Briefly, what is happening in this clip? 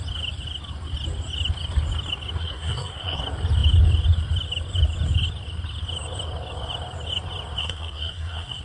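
Insects chirring steadily in a high, rapidly pulsing trill, over a low rumble that swells now and then.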